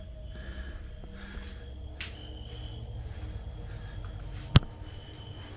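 A single sharp click about four and a half seconds in, over a low steady rumble and faint, short high tones that come and go.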